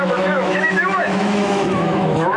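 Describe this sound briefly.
Several sport compact race cars racing on a dirt oval, their engines running hard. The engine pitch rises and falls over and over as the drivers get on and off the throttle through the turns.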